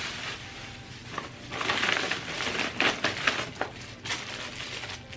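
Gift wrapping rustling and crinkling as a present is unwrapped by hand, with many small crackles, busiest around the middle.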